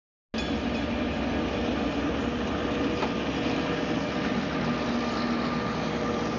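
Victorian Railways T class diesel-electric locomotive T411 passing close by with its train: a loud, steady engine drone over a low rumble, starting abruptly about half a second in.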